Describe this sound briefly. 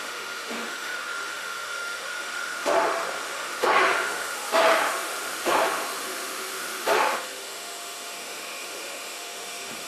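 Power tool working stainless steel.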